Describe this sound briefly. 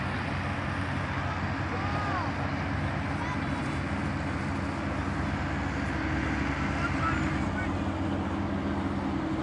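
Open-air soccer match sound through a camcorder microphone: a steady low hum and noise, with distant shouts from players and spectators.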